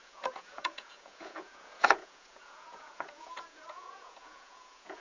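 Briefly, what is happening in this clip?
Irregular light clicks and snaps of a loom-band hook and rubber bands against the pegs of a plastic band loom.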